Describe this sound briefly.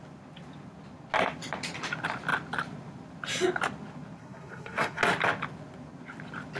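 Crayons and a paper handout being handled on a desk: scattered sharp clicks and knocks.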